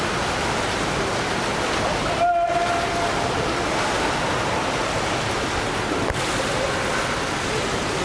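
Steady, loud splashing and churning of water as water polo players swim and fight for the ball, with a short shout about two and a half seconds in.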